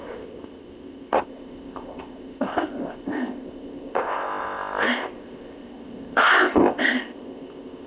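Open telephone line while a long-distance call is being connected: a steady electrical hum, sharp clicks on the line, faint voices, and a short buzz near the middle. Near the end comes a loud cough.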